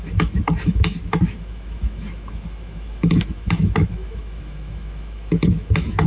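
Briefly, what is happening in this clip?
Computer keyboard and mouse clicking in irregular clusters of sharp clicks, with short pauses between, as points are picked and keys pressed while drawing in AutoCAD.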